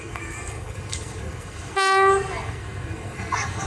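A diesel locomotive's horn sounds one short, loud blast about halfway through, dropping in pitch as it cuts off, over the low rumble of the locomotive approaching the station.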